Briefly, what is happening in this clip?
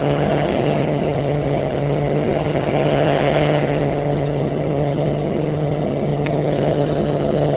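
Motorcycle running at crawling speed, heard from a helmet-mounted camera.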